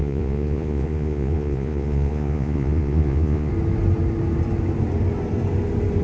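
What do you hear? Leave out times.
Steady drone of a harvest machine's engine running as it moves through the field, with a constant hum of a few held tones that does not change.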